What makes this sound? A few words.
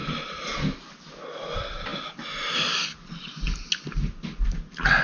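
breathing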